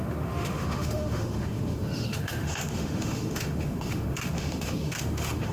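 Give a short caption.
Homemade wooden scissors snipping through a piece of paper.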